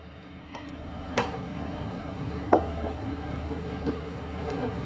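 A wooden spoon stirring cooked whole masoor dal in a metal pressure cooker pot, knocking against the pot a few times, most clearly about one and a half seconds in and near the middle. A steady low hum runs underneath.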